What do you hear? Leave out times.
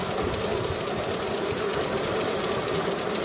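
Miniature ride-on train running along its small-gauge track, a steady rumble and clatter of wheels on rail.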